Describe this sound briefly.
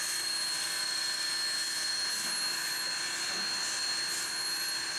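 A locomotive running steadily: an even mechanical rumble and hiss with a constant thin high whine.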